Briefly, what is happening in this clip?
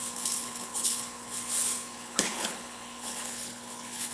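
Aquarium pump humming steadily with bubbling, churning water from the tank's filter return and air bubbles.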